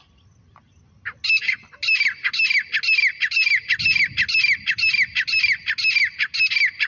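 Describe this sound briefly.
Teetar (francolin partridge) calling.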